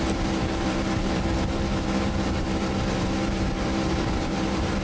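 Boat's outboard motor running at a steady speed: an even engine hum over rushing noise.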